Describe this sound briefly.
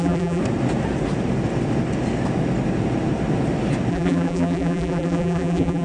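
Steady in-flight cabin noise of an Airbus A320-212, the rush of airflow and engine noise heard from a window seat near the wing, even and unchanging.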